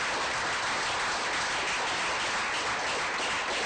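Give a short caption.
Audience applauding loudly, many hand claps blending into a continuous clatter.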